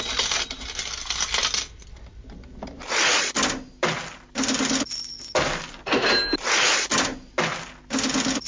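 Metal objects clinking and rattling in an irregular series of short bursts, some with brief high ringing tones.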